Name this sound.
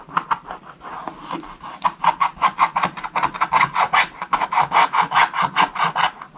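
scratch stylus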